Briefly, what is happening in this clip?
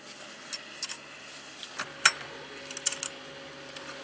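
Steel spanner clinking against brass compression fittings on copper pipe as the joints are tightened: irregular sharp metal clicks and clinks, a few of them louder.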